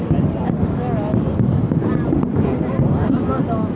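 Fireworks display going off: a quick irregular string of bangs and crackles, about three a second, under the chatter of a crowd of onlookers.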